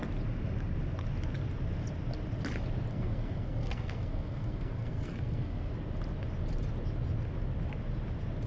Grünau, Berlin, Deutschland - autumn Sunday at the pier
freighter passing by, gentle waves lapping, people waiting for the ferry
(Sony PCM D50, Primo EM172)
16 October, 13:50